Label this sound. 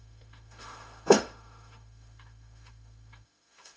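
clock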